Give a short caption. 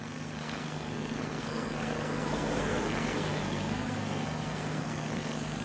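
Steady low drone of a city railway yard and traffic, an even hum with a constant low tone and no single event standing out.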